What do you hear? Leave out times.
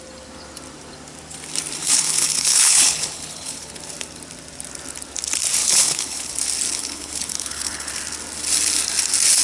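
Irregular clicks, clatters and rustles of fishing gear being handled and a metal rod rest being set up on a stony bank.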